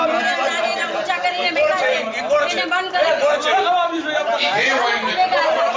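Many men's voices talking and shouting over one another in a crowded hall, a heated argument with no single voice standing out.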